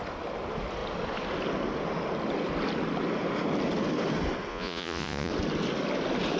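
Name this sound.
ocean waves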